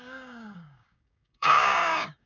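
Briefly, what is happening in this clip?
A woman's wordless vocal sounds.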